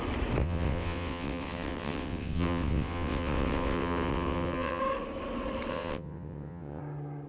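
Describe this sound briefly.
Mountain bike riding fast down a rocky trail: tyres rumbling over rock, with frequent knocks and rattles from the bike and wind noise on the microphone.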